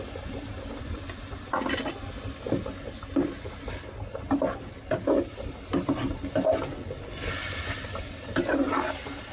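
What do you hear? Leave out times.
Metal ladle stirring a stew of meat and vegetables in a metal pot over a wood fire, clinking and scraping against the pot in irregular strokes, over a steady hiss from the simmering pots.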